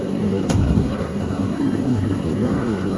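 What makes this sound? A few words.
machinery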